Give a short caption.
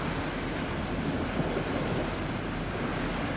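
Steady rush of wind and sea, with wind buffeting the microphone.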